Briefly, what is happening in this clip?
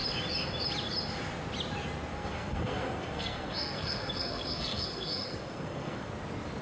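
Male baya weaver singing.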